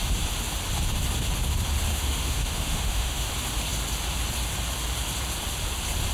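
Steady rushing noise with a deep, uneven rumble underneath.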